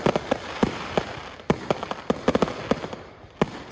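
Aerial fireworks going off: rapid, irregular bangs and crackles over a continuous hiss. They thin out about three seconds in, then a few more sharp bangs follow.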